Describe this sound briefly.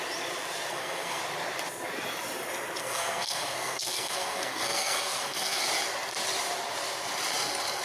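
Steady outdoor background noise.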